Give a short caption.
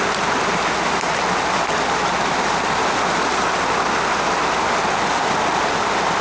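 Steady rush of river water running through a rapid.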